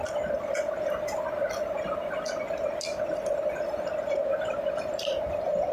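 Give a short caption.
Close-miked eating sounds: wet chewing, lip smacks and sharp little mouth clicks from a person eating fried rice and grilled eel by hand, over a steady hum.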